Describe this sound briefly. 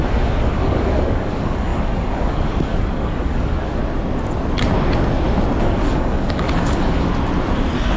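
City street traffic: a steady wash of passing vehicles and road noise.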